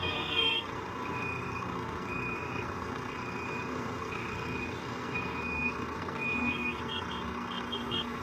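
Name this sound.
reversing alarm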